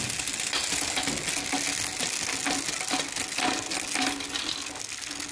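Bicycle chain running over a Shimano Sora rear cassette as the drivetrain is turned by hand, a steady fine ticking with several louder clicks as the rear derailleur shifts down the cassette. The shifting runs smoothly.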